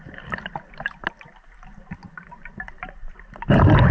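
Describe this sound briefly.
A scuba diver's exhaled breath bubbling out of the regulator underwater.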